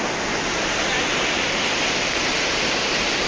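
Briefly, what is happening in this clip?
Steady rushing noise of the Aharbal waterfall, water pouring down without a break.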